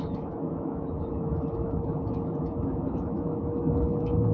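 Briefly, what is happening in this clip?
Inside a city bus on the move: steady engine and road rumble with a faint whine that slowly rises in pitch as it picks up speed. Light rattles come through now and then.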